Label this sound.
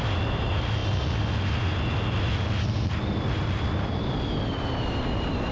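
motorcycle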